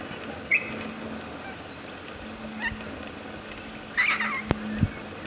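Pink cockatoos calling faintly in short bursts, the loudest a wavering call about four seconds in, followed by a sharp click.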